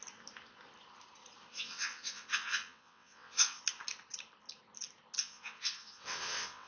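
Kitten eating soft weaning food from a bowl: wet, irregular smacking and lapping clicks, several a second, busiest in the middle. A brief rushing noise about six seconds in.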